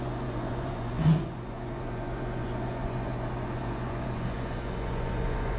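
Bosch heat pump outdoor unit running with a steady low hum. One brief knock about one and a half seconds in.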